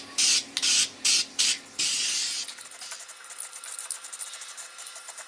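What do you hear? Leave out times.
Aerosol can of heat-resistant engine enamel spray paint.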